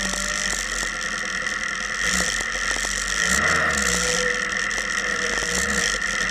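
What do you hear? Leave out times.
Motorcycle engine running.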